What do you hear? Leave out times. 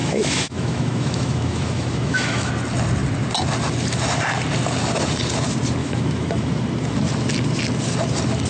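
Ratcheting PVC pipe cutter clicking as its blade is closed on a three-quarter-inch PVC irrigation pipe.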